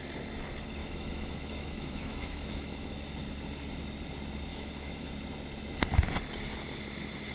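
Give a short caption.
Motorized hang glider trike's engine and pusher propeller running.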